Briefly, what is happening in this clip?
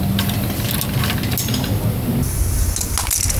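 Pliers gripping and turning a small brass valve loose from a steam pipe fitting: light metallic clicks and scrapes.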